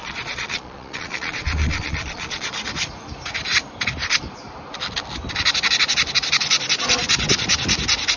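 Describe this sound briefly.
Fine-grade sandpaper rubbed by hand over the metal body of a 1.6 HDi diesel fuel injector.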